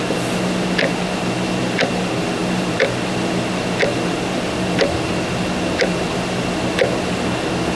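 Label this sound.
wall clock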